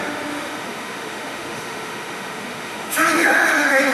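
A man's voice through a handheld microphone trailing off, then a steady hiss for about two and a half seconds, then his voice starting again loud near the end.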